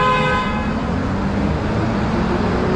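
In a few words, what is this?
street traffic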